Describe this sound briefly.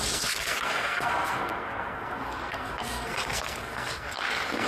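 Hockey skate blades scraping and carving the ice as a goalie pushes and stops across the crease.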